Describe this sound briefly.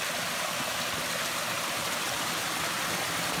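Small woodland stream spilling over mossy rocks in little cascades into a shallow pool: a steady, even splashing rush of water.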